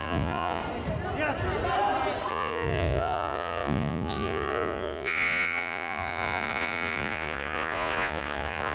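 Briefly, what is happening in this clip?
Basketball dribbling on a hardwood gym floor amid players' and spectators' voices echoing in the gym.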